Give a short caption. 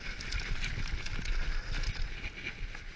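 Mountain bike ridden fast down a rocky dirt trail: tyres rolling and crunching over dirt and stones, with frequent knocks and rattles from the bike as it hits bumps.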